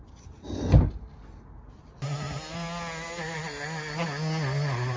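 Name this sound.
rotary tool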